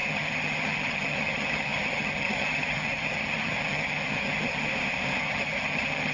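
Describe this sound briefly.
Single-engine light aircraft's engine and propeller running steadily in flight, heard from a camera mounted outside the cabin: a loud, unbroken drone.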